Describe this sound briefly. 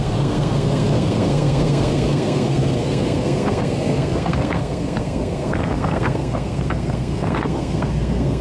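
Wind buffeting the microphone on the open deck of a car ferry under way, over the steady low hum of the ship's engines.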